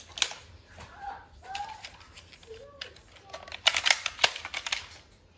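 Toy foam-dart blasters being fired and handled: a scatter of sharp plastic clicks and knocks, with a quick burst of them about three and a half seconds in. A few short high vocal squeaks come in between.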